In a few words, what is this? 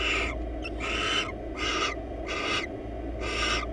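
barn owl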